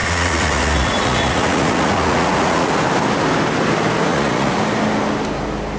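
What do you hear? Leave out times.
2009 Mazdaspeed3's turbocharged four-cylinder engine on a dyno: a few short revs.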